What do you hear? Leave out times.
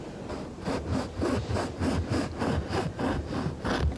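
Serrated bread knife sawing back and forth through a soft, fresh-baked loaf.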